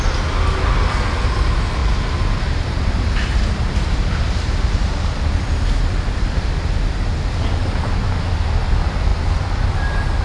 Carrer de lAlcalde Benjamí Cervera, Portbou, Girona, Spagna - PortBou Walk day1
Walking at PortBou on the trace of Walter Benjamin, September 28 2017 starting at 10 a.m. Bar Antonio, on the seaside, ramble, tunnel, out of tunnel, tunnel back, ramble, former Hotel Francia.